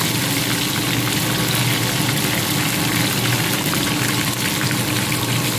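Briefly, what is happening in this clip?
Chicken wings deep-frying in hot oil.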